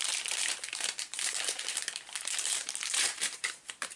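Clear plastic packaging bag crinkling irregularly as it is handled and a small capacitor pack is taken out of it.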